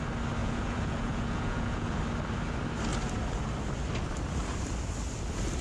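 A fishing boat running under power: wind buffeting the microphone and water rushing against the hull, with a faint steady motor hum through the first half.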